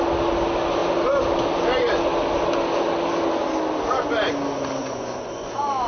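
A steady machine drone whose tone drops in pitch as it winds down near the end, with a few short shouted voices over it.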